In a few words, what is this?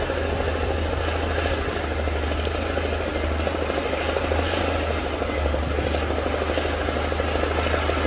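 bulldozer engine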